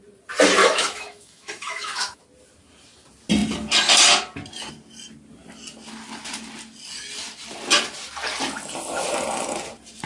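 Stainless-steel pots and bowls clanking and scraping as they are handled and stacked, the loudest clatter about three to four seconds in. Quieter handling noise with a few clicks follows.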